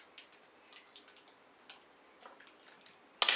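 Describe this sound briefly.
Paper and packaging handled at a table: scattered rustles and small clicks.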